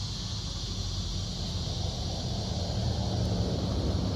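Steady outdoor background: an even, high drone of insects over a constant low rumble.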